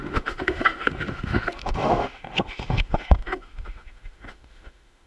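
Handling noise on an action camera's built-in microphone: a rapid run of knocks, rubs and clicks as the camera is gripped and moved, busiest for the first three and a half seconds and dying down after.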